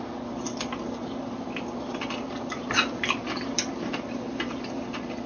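A person chewing a bite of pickle wedge with dentures: faint, scattered crunches and wet clicks, loudest about two and a half seconds in.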